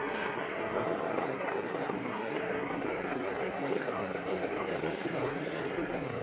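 Helicopter's turbine engine and rotor running steadily as it moves slowly across the apron, with a steady whine over the rotor noise.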